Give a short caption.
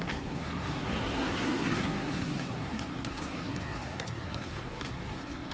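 A motor vehicle passing on the street.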